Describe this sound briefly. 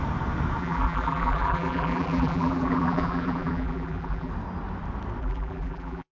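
City street ambience: a steady hum of road traffic with a low rumble underneath.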